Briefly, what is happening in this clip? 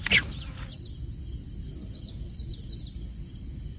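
Small birds chirping in many short, high, falling notes over a steady low rumble.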